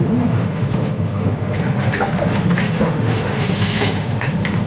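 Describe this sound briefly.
Water scooped from a plastic basin with a dipper and poured over a wet dog, splashing and trickling.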